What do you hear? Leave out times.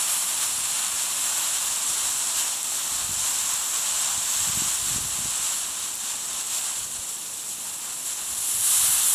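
A 75/25 potassium nitrate and sugar smoke mixture burning down with a steady hiss.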